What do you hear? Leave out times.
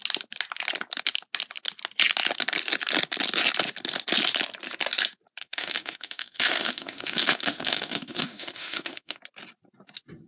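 Plastic wrapper of a basketball trading-card pack being torn open and crinkled, in two long crackling stretches with a short pause between.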